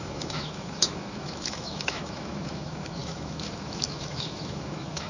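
Raw beef chunks being laid by hand into an empty cast-iron kazan: faint soft pats and light clicks, with one sharp click about a second in.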